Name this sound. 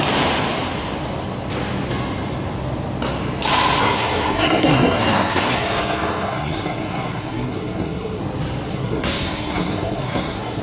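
badminton racket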